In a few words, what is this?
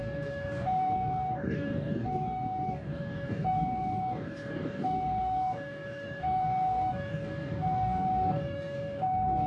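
level crossing alarm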